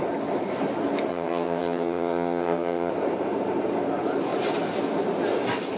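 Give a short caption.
Tokyo Metro 06 series electric train running, heard from inside the car as it comes into a station: a steady rumble of wheels on rail with a faint humming motor tone.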